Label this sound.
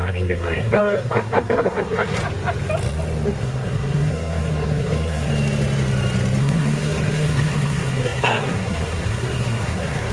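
buggy engine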